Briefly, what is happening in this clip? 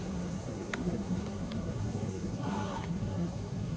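A steady low droning hum.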